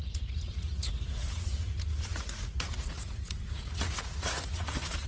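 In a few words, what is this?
foliage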